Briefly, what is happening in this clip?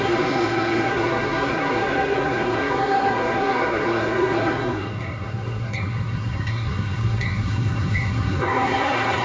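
Approaching CSX diesel freight locomotive sounding its air horn: a long blast, a short one and another long one, over the steady low rumble of the train.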